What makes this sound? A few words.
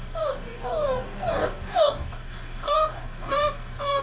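puppy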